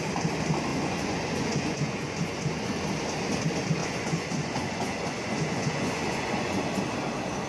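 Indian Railways express passenger coaches running past at speed: a steady rushing rumble with the clickety-clack of wheels over rail joints.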